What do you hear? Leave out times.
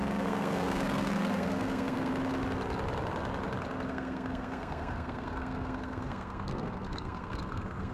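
Motorcycle riding at road speed: the engine's running drone under heavy wind noise on the microphone.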